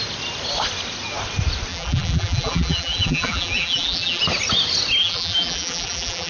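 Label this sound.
bird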